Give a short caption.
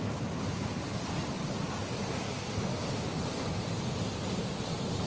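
Rushing whitewater of the creek in flood, pouring through a narrow rock chute at the brink of the Basaseachi waterfall: a loud, steady rush.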